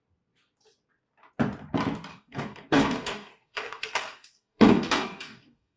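Dishes and serving ware being knocked and set down on a wooden dining table: a run of short clatters and knocks from about one and a half seconds in, with the loudest thunk about four and a half seconds in.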